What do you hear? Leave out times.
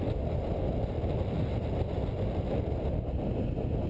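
Steady rushing wind from the airflow over a hang glider in flight, buffeting the wing-mounted camera's microphone.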